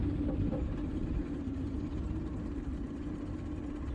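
Boat motor idling steadily, a constant hum over a low rumble.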